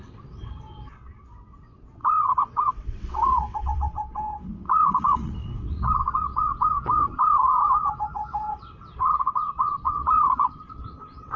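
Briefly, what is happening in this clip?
Zebra doves (perkutut) cooing in long phrases of rapid, evenly repeated soft notes, one voice higher and one lower, often overlapping.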